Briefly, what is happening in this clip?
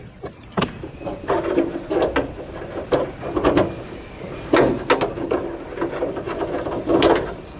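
Hand work on a steel pickup tailgate: scattered clicks, knocks and scraping as a new tailgate handle and its rod clips are fitted.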